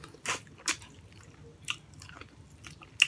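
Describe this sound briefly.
Close-miked eating of braised pork hock by hand: wet chewing and mouth smacks with scattered sharp clicks.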